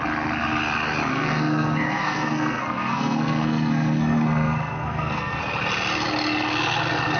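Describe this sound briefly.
Petrol-engined Lumag RP 1400 PRO vibratory plate compactor running on loose gravel, its single-cylinder engine and vibrating plate making a steady hum.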